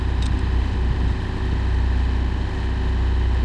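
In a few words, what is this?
tractor engine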